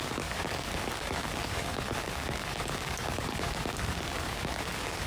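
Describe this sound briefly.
Rain pattering on a bus window.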